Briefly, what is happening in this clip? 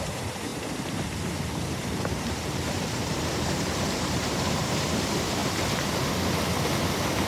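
Small waterfall and the river below it.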